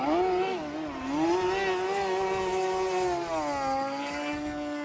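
Classic racing boat's outboard motor running at high revs, its pitch wavering up and down as the boat corners, then holding steady before falling to a lower, even note about four seconds in.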